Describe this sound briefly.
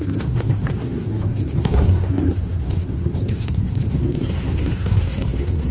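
Low cooing from a flock of feral pigeons gathered close together while feeding, with scattered short taps and clicks throughout.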